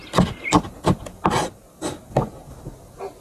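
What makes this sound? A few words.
knife chopping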